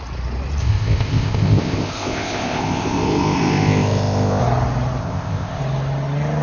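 A car driving past, its engine note rising steadily as it speeds up, loudest about halfway through and then fading away.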